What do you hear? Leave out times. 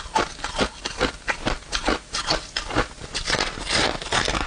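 Close-miked crunching and chewing of blue-dyed freezer frost.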